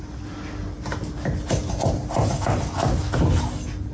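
Butcher's knife working a beef joint on a wooden chopping block: a string of irregular light knocks and taps, starting about a second in, over a faint steady hum.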